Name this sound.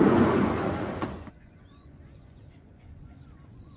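steam train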